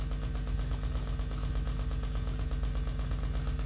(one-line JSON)
{"title": "cologne, deutz mülheimer str, gebäude 9, visual sound festival, michael vorfeld", "date": "2008-11-23 19:05:00", "description": "soundmap nrw: social ambiences/ listen to the people - in & outdoor nearfield recordings", "latitude": "50.95", "longitude": "6.99", "altitude": "49", "timezone": "Europe/Berlin"}